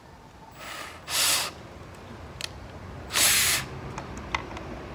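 Cordless drill driving a 1 1/4-inch screw into a wooden frame in two short bursts, about two seconds apart. No pilot hole was drilled, and the screw cracks the wood.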